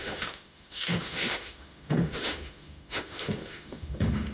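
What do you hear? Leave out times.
Footsteps on a staircase strewn with dry leaves and rubble.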